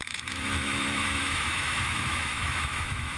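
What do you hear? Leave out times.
Motocross dirt bike engine heard from a camera mounted on the bike, revving up and falling off again and again as it is ridden around the track. Frequent short knocks and breaks cut through the engine sound.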